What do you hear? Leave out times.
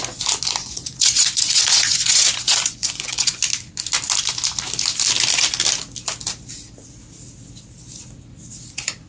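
Magic: The Gathering booster pack wrapper torn open and crinkled.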